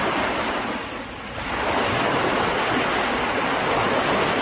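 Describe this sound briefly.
Small surf breaking and washing up a sandy beach.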